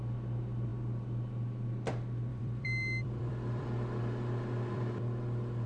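Microwave oven running with a steady low hum. A sharp click comes about two seconds in, followed about a second later by a single short beep.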